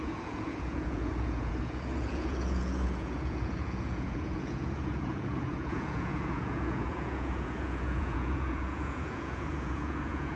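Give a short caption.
City bus and road traffic running.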